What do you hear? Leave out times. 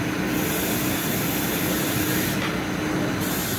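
Workshop power tools running steadily.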